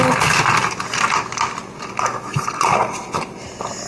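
Plastic tumbler with a straw and lid being handled: a run of irregular small clicks and crackles, busiest in the first two seconds and thinning out toward the end.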